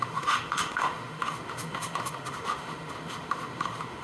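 Spatula scraping thick soap batter out of a small cup into a mold: a string of small, irregular scrapes and ticks, the loudest about a second in.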